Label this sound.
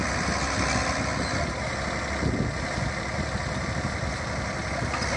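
bulldozer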